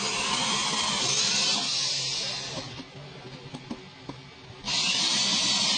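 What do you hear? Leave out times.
Corded electric drill boring through a car's sheet-metal body panel.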